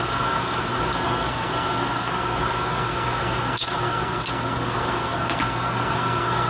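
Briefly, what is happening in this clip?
Steady hum of a room air conditioner running, with a few small clicks of tools and parts being handled on the bench.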